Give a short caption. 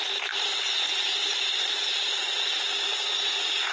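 Steady high hiss of outdoor ambience.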